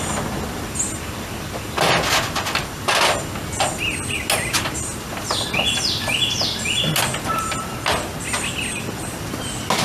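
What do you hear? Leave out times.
A wooden rabbit hutch door being shut and handled.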